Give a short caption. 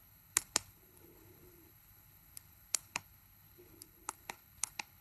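Side buttons on a Google Pixel 6 pressed and released, giving a series of sharp, short clicks, mostly in quick pairs.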